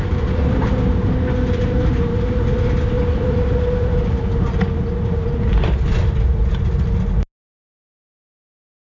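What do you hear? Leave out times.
Trike riding on a paved path: steady rumble of wind and tyres with a hum that drifts slightly in pitch.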